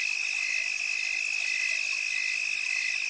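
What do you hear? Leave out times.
Night chorus of insects and frogs.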